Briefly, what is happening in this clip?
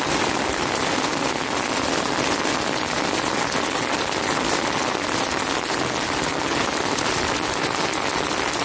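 Heavy rain falling steadily, a dense even hiss of drops.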